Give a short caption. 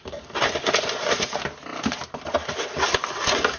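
A few faint snips as cable ties are cut with scissors.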